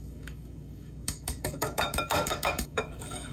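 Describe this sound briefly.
Kitchen utensils clinking and scraping against a mixing bowl in scattered spells while banana-bread batter is made.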